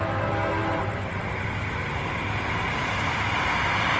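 Nathan K5HL five-chime air horn on an approaching CN SD70M-2 locomotive, sounding a long blast that ends about a second in and another that begins near the end. Under it runs the low rumble of the oncoming train, growing louder.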